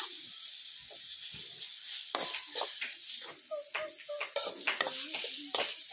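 Metal ladle stirring and scraping chicken blood fry with onions in an aluminium pot, with repeated scrapes against the pot over a steady sizzle.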